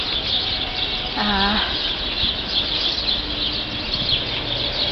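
Many small birds chirping at once from bushes, a continuous overlapping chatter of short high chirps.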